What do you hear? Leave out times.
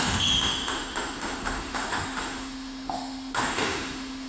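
Table tennis rallies: the ball clicking back and forth off the bats and the table in quick exchanges.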